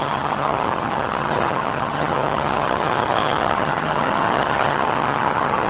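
Steady noise of city road traffic: cars and taxis running along a busy road.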